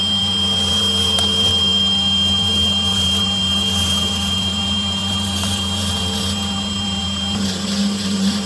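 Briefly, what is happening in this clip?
Desktop CNC PCB milling machine (2020b) running: its spindle motor hums steadily while a V-bit engraving cutter traces the conductor outlines in copper-clad board, and the stepper motors whine as the head moves.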